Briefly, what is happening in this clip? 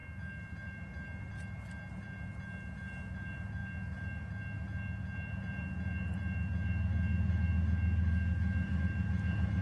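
A BNSF intermodal train behind GE ES44C4 and Dash 9-44CW diesel locomotives approaches and passes.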